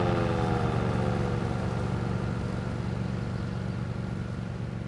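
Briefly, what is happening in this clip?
Federal Signal Model 2 outdoor warning siren sounding its attack signal.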